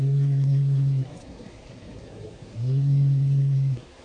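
Incoming phone call ringing: two long, low buzzing rings, each a little over a second, the second starting about three seconds in, over a steady background of rain.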